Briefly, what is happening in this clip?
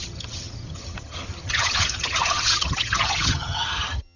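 Hands working wet mud with a few soft clicks and pats.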